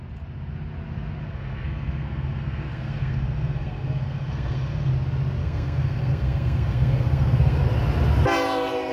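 Norfolk Southern freight train's diesel locomotives approaching, their rumble growing steadily louder. Near the end the locomotive horn sounds loudly for about a second and a half as the lead units pass.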